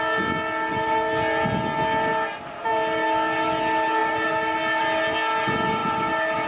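WDM3A ALCO diesel locomotive sounding its horn in a long blast that breaks off briefly about two and a half seconds in, then blows again.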